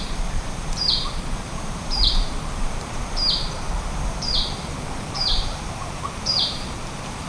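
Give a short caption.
Forest insects.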